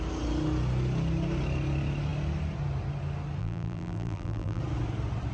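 Heavy truck engine running steadily, a low engine sound.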